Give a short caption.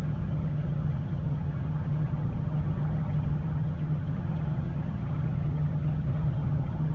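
Steady low rumble inside a Lada Vesta's cabin cruising at highway speed, about 100 km/h: engine and road noise at an even pitch, with no gear change heard.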